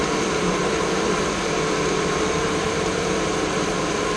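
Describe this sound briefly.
Honeybees buzzing at the hive entrance, a steady hum of many wings as bees fly in and out close by.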